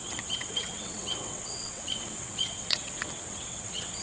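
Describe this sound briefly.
Crickets chirping in many short, even notes at two pitches, over a steady high insect hiss, with a few faint clicks.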